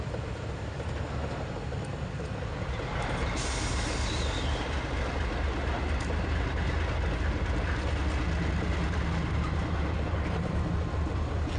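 Freight train rolling slowly past: a steady low diesel locomotive rumble under the clatter of the freight cars' wheels on the rails. The wheel and rail noise comes in about three and a half seconds in and grows a little louder.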